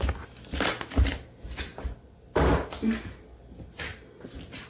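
Handling noises: a few separate sharp knocks and clunks of objects being picked up and set down, the loudest about two and a half seconds in.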